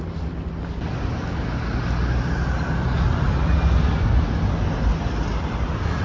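Low rumble of a vehicle, building over the first few seconds and easing a little near the end.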